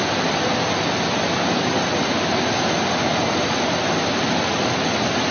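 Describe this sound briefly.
Steady, even hiss of background room noise, unchanging throughout, with no distinct events.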